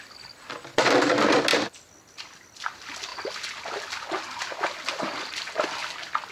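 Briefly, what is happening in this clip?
Feet sloshing and splashing through a shallow stream as a person wades with bamboo poles.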